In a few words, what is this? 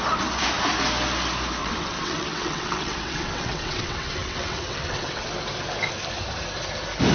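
water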